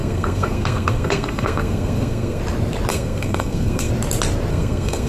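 A tabby kitten eating dry kibble from a plastic bowl: small crunching clicks that come irregularly, in short runs.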